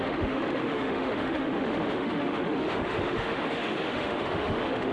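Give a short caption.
Motorboat underway: a steady engine drone under the rush of water along the hull, with wind buffeting the microphone.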